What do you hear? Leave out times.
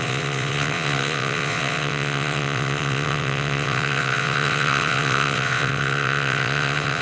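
Mini moto race bike engine at racing speed, its revs rising and falling.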